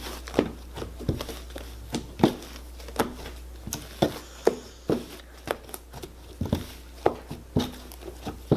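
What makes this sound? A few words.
slime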